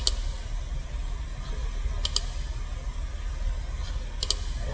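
Computer mouse clicking: three quick pairs of clicks about two seconds apart, with near silence between.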